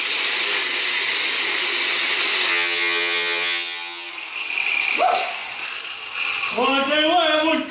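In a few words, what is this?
angle grinder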